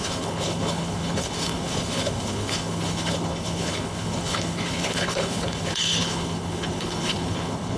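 Light metallic clicks and taps of a socket on a long extension, turned by hand as the bolts of a stamped-steel engine oil pan are threaded in, with one sharper click about five and a half seconds in. A steady low hum runs underneath.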